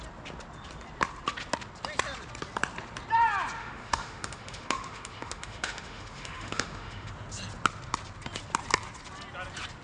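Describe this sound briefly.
Pickleball paddles striking a hard plastic pickleball again and again in sharp, irregular pops during rallies, over a steady low outdoor rumble.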